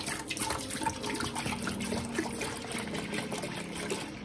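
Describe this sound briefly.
Milk pouring in a steady stream from a plastic jug into a stainless steel pot, splashing and trickling on the milk already in the pot.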